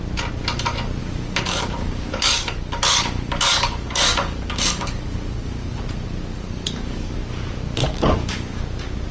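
Ratchet wrench clicking in a run of short strokes, tightening the engine's shroud bolts. A single sharp knock comes about seven and a half seconds in, then a few more clicks near the end.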